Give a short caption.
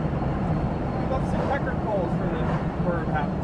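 Engine and road noise inside a truck's cab while driving.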